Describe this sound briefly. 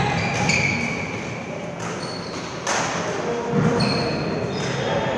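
Badminton in a large sports hall.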